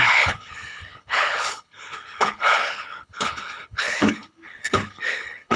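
A person breathing heavily while climbing steep stone steps, one hard breath about every second, the first a short voiced gasp.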